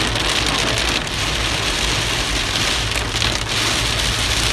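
Heavy rain pelting the car's roof and windshield, heard from inside the cabin as a steady, dense hiss over a low rumble of the moving car.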